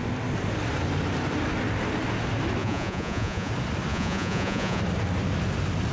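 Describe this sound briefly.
A vehicle's engine running steadily at low speed as it drives along a rough dirt trail, heard from inside the vehicle.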